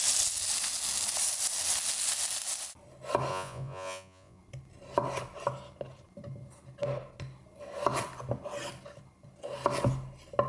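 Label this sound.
frying food, knife chopping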